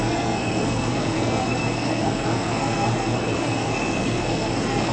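Steady turbine noise from a jet airliner parked at the gate: a constant high whine over a low rumble, unchanging throughout.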